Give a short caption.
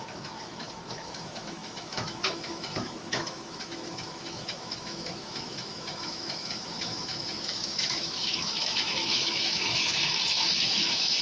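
Pieces of cooked beef sizzling as they fry in hot butter and olive oil with spices in a nonstick pan.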